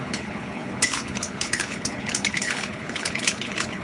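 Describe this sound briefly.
Metal spatula stirring mussels in a wok: a run of sharp clacks and scrapes of steel on the pan and on the shells.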